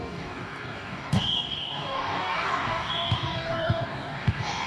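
A basketball bouncing on the court in a few irregular thuds, under players' and spectators' voices.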